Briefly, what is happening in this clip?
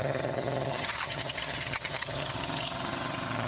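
The 1995 Chevrolet Z71 pickup's engine runs low.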